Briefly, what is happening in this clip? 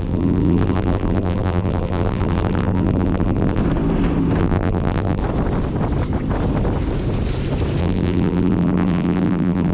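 2022 Yamaha EX Sport WaveRunner's 1049 cc three-cylinder four-stroke TR-1 engine and jet pump running under way, with wind on the microphone.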